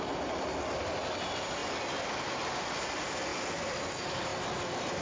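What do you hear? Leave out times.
Freight train of autorack cars rolling past close by: steady rumble and rattle of steel wheels on the rails, with a faint thin wheel squeal.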